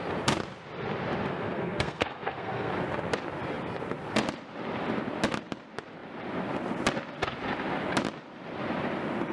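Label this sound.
fireworks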